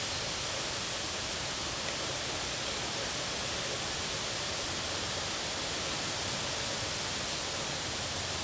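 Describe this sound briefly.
Steady, even hiss of wind blowing through tree leaves.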